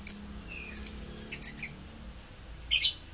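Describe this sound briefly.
Lovebirds chirping: runs of quick, high, repeated chirps.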